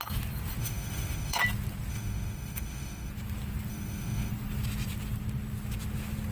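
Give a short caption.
Sharp clinks and knocks of crockery being handled.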